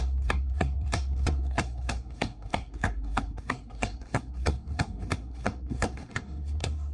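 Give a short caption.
A deck of Light Seer's Tarot cards being shuffled overhand from hand to hand.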